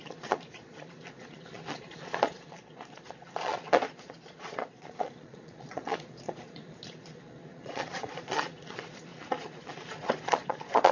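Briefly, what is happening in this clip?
A dog eating a wet meal of chicken, rice and egg from a bowl.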